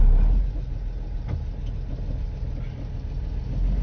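Diesel engine of a Mercedes 1418 4x4 truck running with a steady low rumble, easing off a little after half a second and building again near the end.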